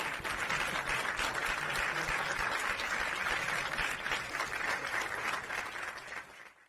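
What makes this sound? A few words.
applause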